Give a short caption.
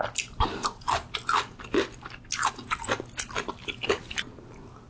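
Close-miked crunching bites and chewing of crispy fried chicken and fried cheese balls, in a dense, irregular run of crackly crunches.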